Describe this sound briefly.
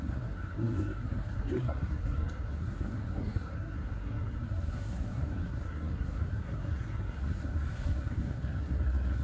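Steady low rumble of a car heard from inside its cabin, with a faint steady high hum over it.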